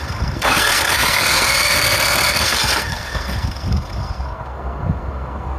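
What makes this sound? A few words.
engine cranking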